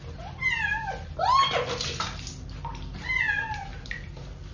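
Domestic cat meowing three times while being soaped and scrubbed in a bath, a fourth meow starting at the end; the second meow, rising and then falling, is the loudest.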